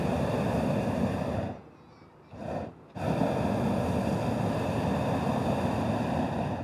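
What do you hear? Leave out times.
Hot-air balloon's propane burner firing in long blasts, heating the air in the envelope.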